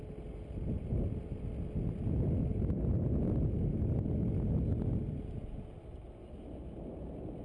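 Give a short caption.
Car driving slowly along a road, heard from a camera mounted on its body: a muffled low rumble of engine and tyres with wind buffeting the microphone, rising and falling in strength.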